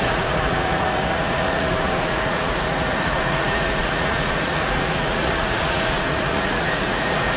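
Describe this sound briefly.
Boeing 737-800's CFM56 jet engines running as the airliner rolls out along the runway after landing: a steady rush of noise with a thin, even whine.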